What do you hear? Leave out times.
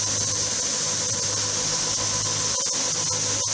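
NanoDrop tractor-mounted mist sprayer running: a loud, steady hiss of spray from its nozzle booms over a steady machine whine, with a low engine hum beneath.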